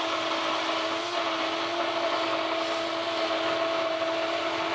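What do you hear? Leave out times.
Electric immersion (stick) blender running at one steady speed, held at the bottom of a tall plastic jug of egg and oil: an even motor hum with a whirring hiss. It is emulsifying the mixture into mayonnaise, which thickens and rises up the jug.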